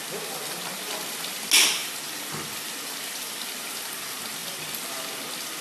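Sharp clicks over a faint steady hiss: one right at the start, a louder one about one and a half seconds in, and a faint one shortly after.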